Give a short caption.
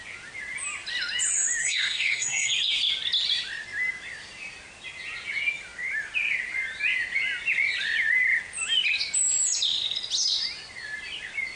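Several birds chirping and singing, short quick high notes in bursts that come and go.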